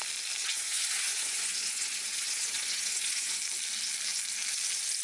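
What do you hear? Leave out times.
Meatballs frying in a cast iron pan over a campfire, a steady loud sizzle.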